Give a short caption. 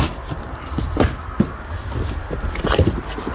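A cardboard box being opened by hand: flaps folded back and a paper manual handled, with a few sharp knocks and scuffs of cardboard among quieter rustling.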